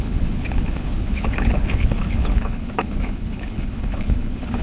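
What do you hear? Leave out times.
Steady low rumble of wind on the microphone, with faint thin high bird calls and scattered short ticks over it.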